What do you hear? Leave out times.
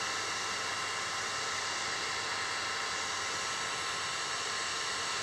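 A few light clicks of handling plastic opening picks against the phone.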